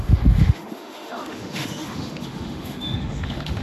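Low rumble of wind on the microphone, heaviest in the first second, then a faint hush with faint sounds of dogs playing on the sand.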